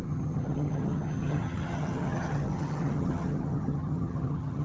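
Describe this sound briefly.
Chevy Silverado's swapped 6.0-litre LS V8, with a Texas Speed 223/226 cam, Kooks 1-7/8 headers and a Borla XR-1 muffler, running hard on a drive-by with a steady exhaust note.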